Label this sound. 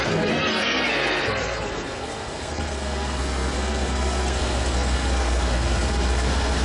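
car engine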